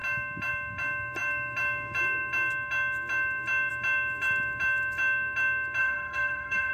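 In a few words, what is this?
crossing bell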